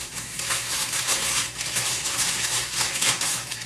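Chia seeds being poured into a measuring cup: a fast, continuous patter of tiny seeds over a steady low hum.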